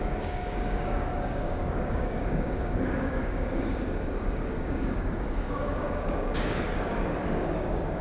Power Station of Art, Shanghai - in the Museum
Standing on the third floor hall museum, The museum exhibition is arranged, Binaural recording, Zoom H6+ Soundman OKM II
Shanghai, China, 28 November, ~14:00